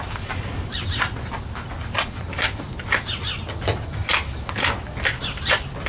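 Hoof knife paring a horse's hoof sole: about ten short, sharp scraping cuts at uneven intervals.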